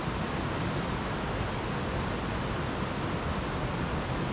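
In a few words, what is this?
waterfall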